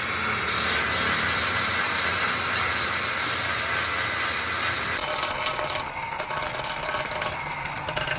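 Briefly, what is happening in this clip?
Angle grinder with an abrasive disc spinning and grinding the face of an engine block casting: a steady high whine with a grinding rasp.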